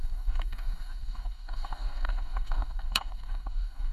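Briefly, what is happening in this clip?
Mountain bike descending a rough, stony dirt trail: a continuous rapid clatter and rattle of the bike jolting over rocks and loose gravel.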